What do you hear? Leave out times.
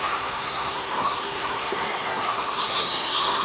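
Bird calls.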